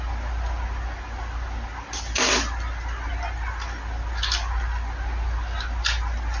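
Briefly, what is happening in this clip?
Ju Xing keychain 3x3 puzzle cube being turned by hand: scattered, irregular sharp plastic clicks as its layers snap round.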